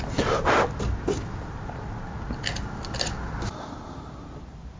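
A Stanley knife blade slicing and scraping waste from a hinge recess in softwood. There is one loud scrape just under a second in, then a few lighter clicks and scrapes.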